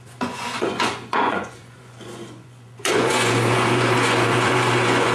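A few knocks of wooden blanks being handled and set down on a drill press table. About two and a half seconds in, the drill press motor switches on and runs steadily with a humming drone.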